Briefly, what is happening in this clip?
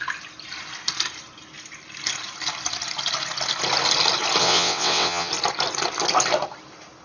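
Homemade wood-ash lye water poured in a stream from one stainless steel pot into another, splashing into the liquid below. It is being decanted off the residue that settled overnight.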